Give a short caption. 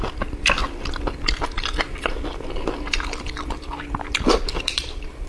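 Close-miked eating of braised beef bone marrow: irregular wet chewing, biting and mouth smacks.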